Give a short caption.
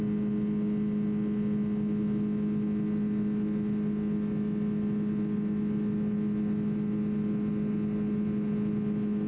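Cabin noise of a Boeing 767-300 in flight, heard from a window seat beside the engine: the turbofan engines' steady drone with several steady hum tones over a rushing noise.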